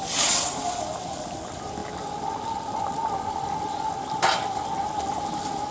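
Fish curry bubbling in a metal kadai, with a spatula scraping through it once about half a second in and a single sharp tap on the pan a little before the end. A steady, faintly wavering whine runs behind it.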